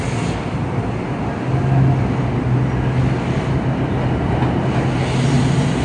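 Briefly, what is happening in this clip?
Long Island Rail Road electric train approaching and running along the platform with a steady rumble and low hum.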